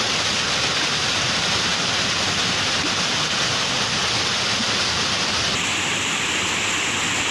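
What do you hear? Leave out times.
Brown floodwater from a river swollen by heavy rain rushes steadily over a low concrete weir.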